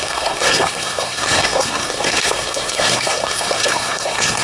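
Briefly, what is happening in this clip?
Hoe blade chopping into dry, lumpy soil in irregular strikes, with loose earth and clods scattering after each blow.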